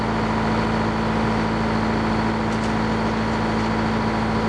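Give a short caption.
Old belt-driven circular sawmill running steadily, its power unit and spinning blade making a constant low hum.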